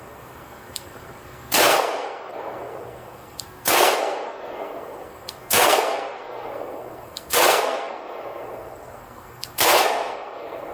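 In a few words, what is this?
pistol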